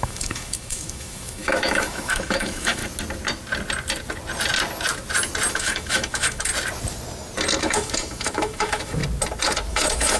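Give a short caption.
Light metallic clicking and ticking in several short runs, from button-head bolts with flat and lock washers being fitted by hand to a steel tailgate plate.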